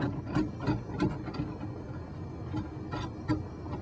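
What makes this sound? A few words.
steering column parts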